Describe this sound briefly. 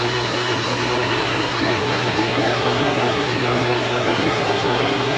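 Arctic Cat ATV's engine running as the machine is ridden, a steady drone with a rushing noise over it.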